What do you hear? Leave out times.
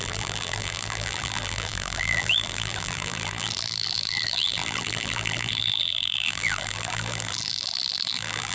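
Animal calls repeating over a trickling stream.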